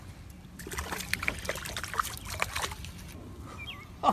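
A small bass splashing at the water's surface as it is reeled in, a quick run of splashes lasting a couple of seconds.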